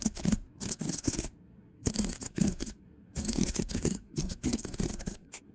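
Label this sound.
keyboard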